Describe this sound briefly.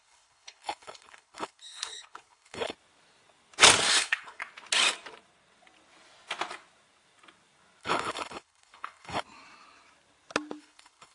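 Hand tools working the brake-hose and ABS-sensor bracket bolts on a Toyota Camry's front strut: scattered metal clicks and clinks.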